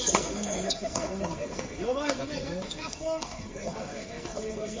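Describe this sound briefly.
A rally on a frontón court.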